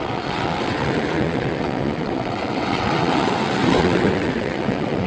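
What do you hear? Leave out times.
Small Black Sea waves breaking and washing onto the shore.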